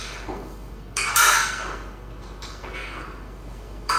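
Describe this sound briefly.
Metal carabiners on climbing lanyards clinking and rattling against overhead fixed anchor eyes as they are unclipped and clipped from anchor to anchor: several bursts of clinking, each starting sharply and fading.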